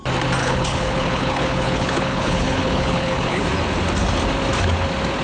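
Garbage truck sound: a steady hiss with a faint steady hum under it. It starts abruptly just after the start and cuts off sharply near the end.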